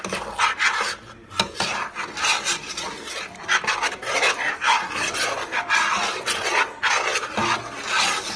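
Metal spoon scraping the bottom and sides of a stainless steel pot while stirring a thick, lumpy mix of cornstarch and milk, a rasping scrape on each pass at about two strokes a second.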